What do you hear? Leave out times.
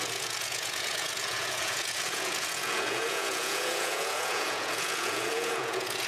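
Several demolition derby cars' engines revving hard at the same time, pitches rising and falling over one another, with a few sharp bangs from time to time.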